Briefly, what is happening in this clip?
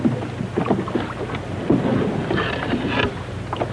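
A small wooden boat being propelled by hand: irregular water splashes and wooden knocks of the oar against the boat.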